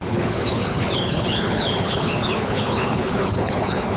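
Honey bees buzzing around a comb frame lifted from an open hive, a steady low hum of many bees. A run of short, high chirps sounds over it in the first three seconds.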